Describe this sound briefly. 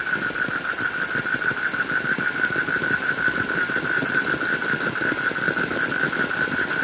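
Steady heavy rain.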